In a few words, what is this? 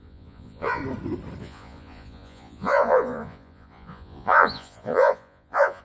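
dog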